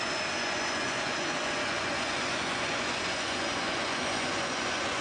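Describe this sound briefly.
Boeing 747SP's four Pratt & Whitney JT9D turbofans running at low taxi power as the jet rolls slowly across the ramp.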